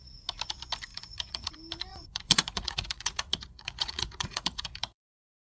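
Steady high-pitched trill of insects (kuliglig), stopping about two seconds in, under a rapid irregular run of sharp clicks and a low rumble. All of it cuts off suddenly about five seconds in.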